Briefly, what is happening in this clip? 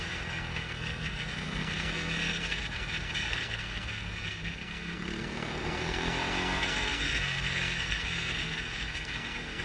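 Motorcycle engine running under heavy wind noise on an onboard camera.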